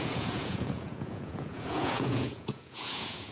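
Cardboard box being handled and turned over on a wooden table: cardboard rubbing and sliding, with a thump about two seconds in, over a steady low background rumble.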